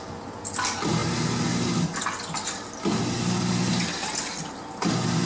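Dishwasher drain pump running in pulses about every two seconds, each a low hum with a sharp start lasting about a second, pushing water out through the sink's drain pipes.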